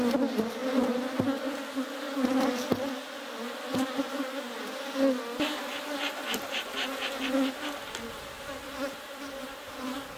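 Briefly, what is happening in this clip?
Honeybees buzzing around an open hive, a hum that wavers as bees fly close past the microphone, with a few light knocks. The colony has just been alerted by a sting.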